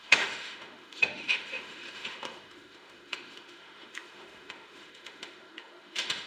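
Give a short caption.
A fork and plate clinking while someone eats toast, with a few short eating noises in between.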